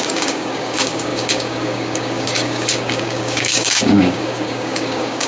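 Plastic wrapping crinkling and crackling as a small tape-wrapped package is handled and peeled open, in scattered bursts, the loudest about three and a half seconds in.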